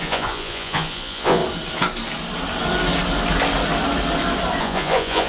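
Otis Gen2 lift car's single two-speed sliding door operating at the landing: a few short clicks and knocks, then a steady rushing run of about three seconds as the door panels travel.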